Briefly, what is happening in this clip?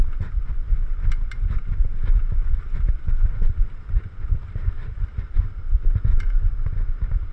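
Mountain bike riding down a dirt forest singletrack: wind buffeting the camera microphone over an unsteady rumble of tyres and trail, with scattered sharp clicks and knocks.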